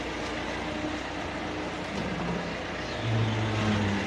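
Small hatchback car's engine running as the car drives slowly away, with a brief louder low tone about three seconds in.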